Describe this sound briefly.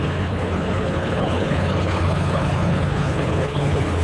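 CSX freight train's diesel locomotives approach with a low engine rumble that grows louder.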